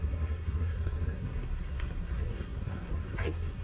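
Low, fluctuating rumble of wind and handling noise on a handheld camera's microphone outdoors, with a single sharp click about two seconds in.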